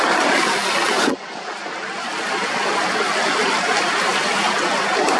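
Rushing, splashing water from a Lake-class patrol vessel's bow wave and wash as it passes at speed. About one and a half seconds in there is a click and the sound drops sharply, then slowly builds back up.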